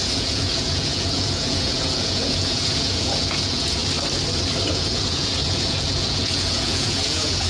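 Diced bacon frying in butter in a pan, a steady sizzle, with a few light taps of a spoon or spatula on the pan around the middle.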